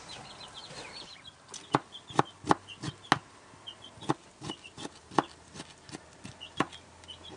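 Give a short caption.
Kitchen knife chopping tomatoes on a cutting board.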